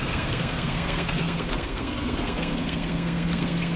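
The 360 V8 of a 1976 Dodge Xplorer van idling steadily, left running after a restart following 15 years of sitting, its carburetor still gummed up inside.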